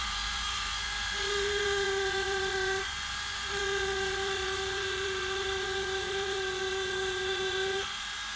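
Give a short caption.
Dremel rotary tool running with a steady high-speed whine as an engraving bit cuts into weathered wood.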